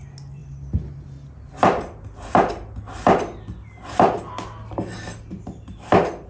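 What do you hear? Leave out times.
Kitchen knife slicing through raw potatoes and knocking on a wooden cutting board.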